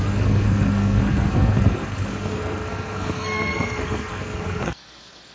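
Loud vehicle running noise with a steady low hum; it cuts off abruptly about four and a half seconds in, leaving a faint hiss.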